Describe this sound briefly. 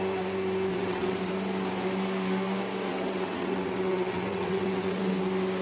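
2005 Bissell CleanView Revolution Deluxe bagless upright vacuum cleaner running on carpet as it is pushed back and forth. Its motor hums at a steady pitch under an even rush of air.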